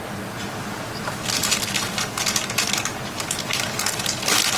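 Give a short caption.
Plastic parts bag crinkling as it is handled and cut open with scissors.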